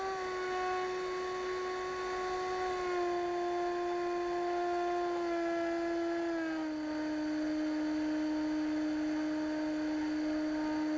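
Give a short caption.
Electric ducted fan of a model F-16 jet whining steadily, its pitch stepping down in several stages as the throttle is eased back on the landing approach.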